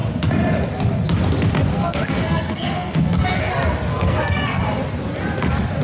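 Youth basketball game on a hardwood gym floor: the ball bouncing, sneakers giving short high squeaks, and a steady babble of voices from players and onlookers.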